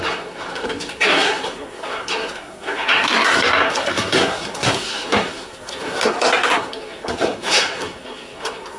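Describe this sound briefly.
Table football being played: the ball clacking against the plastic players and knocking around the table.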